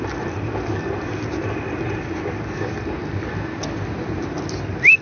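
Steady low outdoor rumble. Near the end a person whistles to call an animal over: a quick rising note followed by several short whistles.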